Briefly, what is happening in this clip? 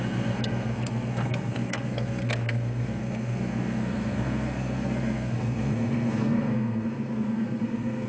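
Cabin sound of a 1970 Chevelle SS's 454 LS5 V8 idling while the heater and air-conditioning blower fan runs.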